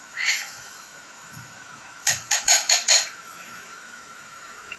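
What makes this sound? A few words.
peppercorns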